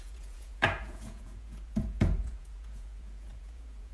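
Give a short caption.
Oracle cards being handled on a table: scattered soft taps and card slides.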